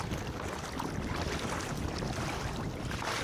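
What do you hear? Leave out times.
Sea kayak moving through choppy water: waves slapping and splashing against the hull and paddles dipping, with wind on the microphone.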